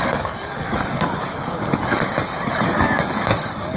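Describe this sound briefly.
Aerial fireworks shells bursting.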